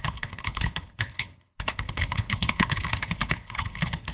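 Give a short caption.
Continuous typing on a custom 60% mechanical keyboard with Zealios 67g tactile switches, tall SA keycaps and an aluminium case and plate.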